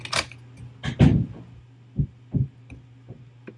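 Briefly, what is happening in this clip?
Hands handling laptop parts.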